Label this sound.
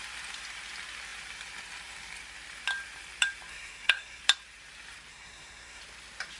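frying pan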